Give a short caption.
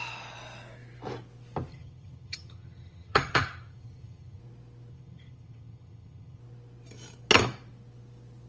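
Chef's knife slicing through a soft sous-vide chicken breast and knocking on a wooden cutting board.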